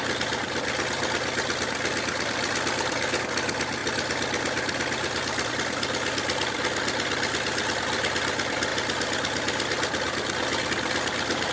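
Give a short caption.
Grumman Wildcat fighter's radial piston engine idling steadily, its propeller turning over.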